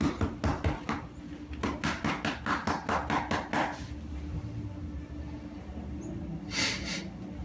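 A hand patting a cat's back and rump in quick, even pats, about five a second, in two runs that stop about three and a half seconds in. A short rustling burst near the end.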